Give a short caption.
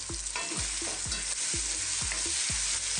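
Lamb pieces sizzling steadily as they sear in hot oil in a Dutch pot over high heat, stirred with a wooden spoon: the meat is being sealed.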